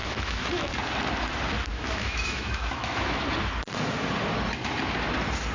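A barrage of electrically fired aerial fireworks: a dense, continuous run of booms and crackles with a deep rumble underneath, briefly dipping about three and a half seconds in.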